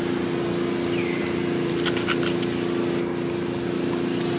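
A steady low motor hum runs throughout, with a short falling whistle-like call about a second in and a few sharp clicks around two seconds in.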